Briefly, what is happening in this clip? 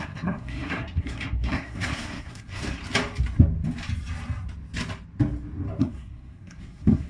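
Water running and splashing in a stainless steel kitchen sink, with irregular knocks and clatter.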